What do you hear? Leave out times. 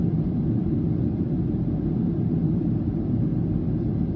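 Steady cabin noise of a jet airliner in flight, heard inside the cabin: a constant low rumble of engines and rushing air.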